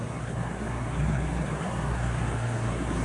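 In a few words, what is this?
engine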